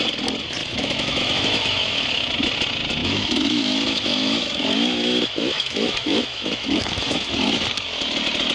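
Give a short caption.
Enduro motorcycle engine revving up and down over and over as the bike is ridden over rocky ground, with scattered sharp knocks.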